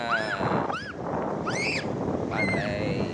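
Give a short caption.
Wind buffeting the microphone in a steady rush.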